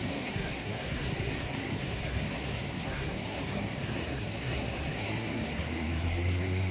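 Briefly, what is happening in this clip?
Steady rushing of river water spilling over a low concrete weir, mixed with road traffic passing on the bridge.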